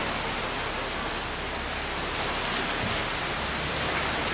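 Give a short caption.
Steady rush of sea water and waves around a small tour boat, with a low hum of the boat's engine underneath.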